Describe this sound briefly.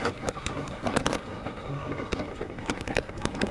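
Onboard-microphone audio from an Axial SCX10 Deadbolt RC crawler sent over a 5.8 GHz analog FPV link.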